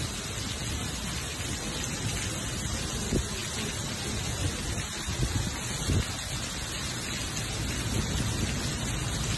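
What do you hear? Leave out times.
Heavy tropical downpour: a steady, dense hiss of rain falling on a road and roadside plants.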